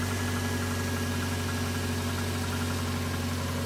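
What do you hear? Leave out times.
Subaru Legacy's 2.2-litre flat-four engine idling steadily with the hood open.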